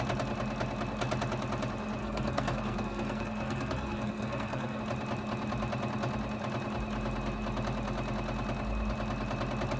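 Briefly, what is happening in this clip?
Juki Exceed HZL-F600 domestic sewing machine running steadily, its needle stitching through a layered, batted quilt as the quilt is moved freehand under the foot for free motion quilting.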